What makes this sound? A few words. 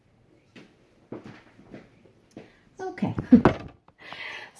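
water tap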